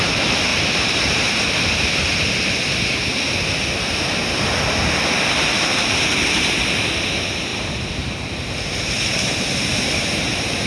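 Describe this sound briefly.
Ocean surf breaking and washing up the beach, messy with a strong onshore wind, and wind rumbling on the microphone.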